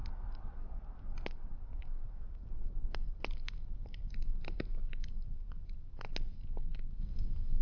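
Wood fire crackling: irregular sharp snaps and pops over a low rumble.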